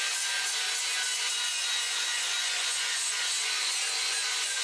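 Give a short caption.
A power tool abrading metal, giving a steady harsh hiss.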